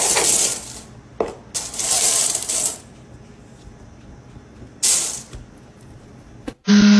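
Coins sliding and rattling inside a small cardboard box as it is tipped, in three bursts, the last one short. About three-quarters of the way through, a loud, steady low hum starts abruptly.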